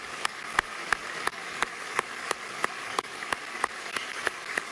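Audience applauding, with one person's claps close to the microphone standing out loud and evenly spaced, about three a second.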